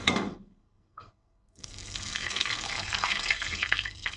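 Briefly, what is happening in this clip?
Hot browned butter sizzling and crackling as it is poured from a copper pan into a bowl and scraped out with a wooden spoon.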